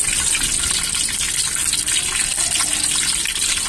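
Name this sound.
frying food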